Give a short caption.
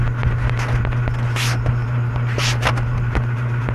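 Typing on a phone's touchscreen keyboard.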